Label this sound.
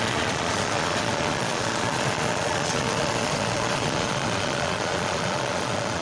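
lorry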